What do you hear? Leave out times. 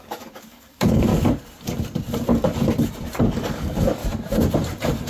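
Cardboard and moulded-pulp packaging being handled and cleared away: irregular rustling and scraping with short knocks.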